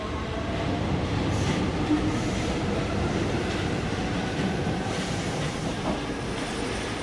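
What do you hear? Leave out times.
Paris Métro MF67 train pulling out and picking up speed, its motors whining in a steadily rising pitch over wheel and rail noise. Later it keeps running with wheel squeal and clatter on the track.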